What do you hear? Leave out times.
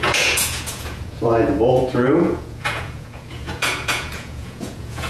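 Wooden frame pieces of a knock-down stand knocking and clicking as they are swung up and fitted together.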